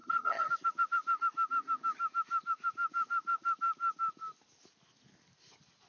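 A bird calling: a rapid, even series of about thirty short, identical whistled notes, around seven a second, lasting about four seconds and then stopping.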